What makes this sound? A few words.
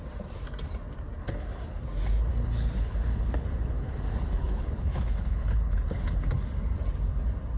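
car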